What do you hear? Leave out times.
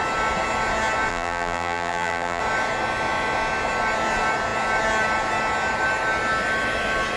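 Handheld craft heat gun running steadily, blowing hot air to dry the paint on a paper journal page. It makes an even rush of air with a steady high motor whine.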